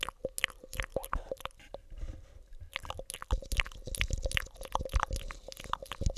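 Cupped wet mouth sounds made into a cone over the microphone: rapid tongue and lip clicks, smacks and pops, thinning out for about a second a little after one and a half seconds in.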